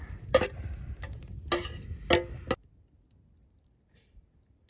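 A steel knife scraping and tapping chopped coriander off a steel plate, giving a string of sharp metallic clicks and scrapes that stop abruptly about three seconds in.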